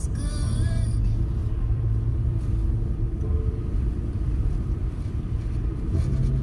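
Steady low rumble of a car being driven, heard from inside the cabin: engine hum and road noise.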